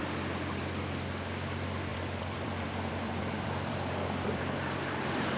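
Steady rush of a shallow river flowing over a rocky riffle, with a low steady hum underneath.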